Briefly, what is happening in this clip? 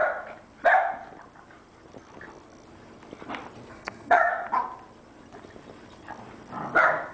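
Puppies barking during rough play.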